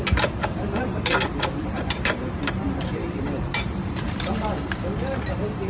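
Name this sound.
hand tools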